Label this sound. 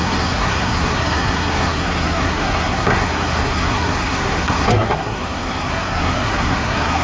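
sawmill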